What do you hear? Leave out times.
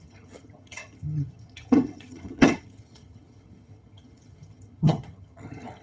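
A spoon and chopsticks clinking and scraping against a ceramic plate: irregular clicks and scrapes.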